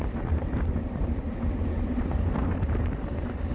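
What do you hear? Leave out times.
Steady wind rush and road rumble on a camera riding along on a racing bicycle at speed, loud and unbroken.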